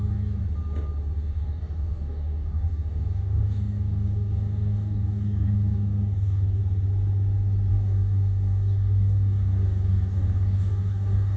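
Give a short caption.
JCB 436ZX wheel loader's Perkins 1006.6T six-cylinder turbo-diesel running hard.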